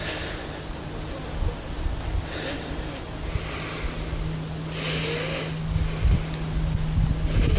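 Wind buffeting the microphone in an irregular low rumble, with a person's breathing and sniffing close to it, a breath every second or two; the gusts grow stronger near the end.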